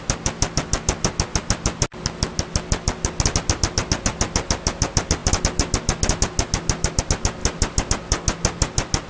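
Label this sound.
bat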